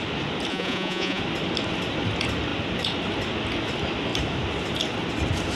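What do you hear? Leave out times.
Fingers mixing rice and curry on a plate with soft squishing, and chewing with small wet mouth clicks, over a steady hiss.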